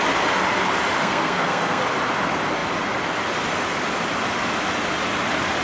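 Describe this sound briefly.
Urban street traffic.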